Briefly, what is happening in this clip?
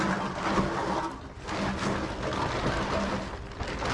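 Empty plastic bottles and cans rattling and clattering as bags full of them are tipped and shaken out into plastic crates, with the crinkle of the plastic bags. The clatter is continuous.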